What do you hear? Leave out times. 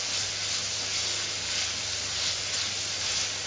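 Grated carrots sizzling steadily in hot ghee in a non-stick kadai while a wooden spatula stirs and scrapes them round the pan, with a low steady hum underneath. This is the light frying of the carrots before they go into the kheer.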